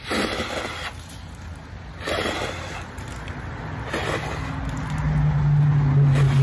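A man spitting mouthfuls of saliva-soaked birdseed in short sprays, about four of them a second or two apart. In the second half a loud, steady low drone builds up and becomes the loudest sound.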